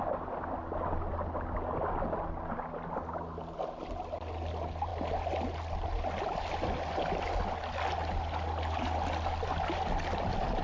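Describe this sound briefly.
Splashing and sloshing of legs wading through a shallow, rocky river.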